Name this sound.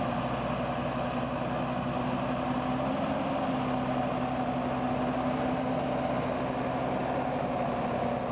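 tractor engine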